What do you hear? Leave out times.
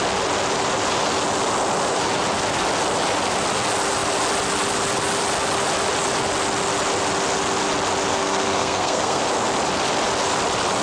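FX-79 flying wing's rear pusher propeller and electric motor running steadily in cruise, a constant-pitch hum under loud wind rush on the onboard camera's microphone.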